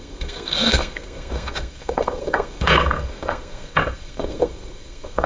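Kitchen knife cutting carrots on a bamboo cutting board: several irregular knocks of the blade hitting the wood, about half a second to a second apart.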